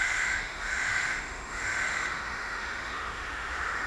Hautmont, France - Unhappy crows
Into the abandoned and literally pulverized Haumont bunker, a large colony of crows keeps an eye on the babies on the nests. Birds are very unhappy I'm here. During a small storm, with a very unfriendly neighborhood, a completely destroyed bunker and all this crows, I just find the place oppressive.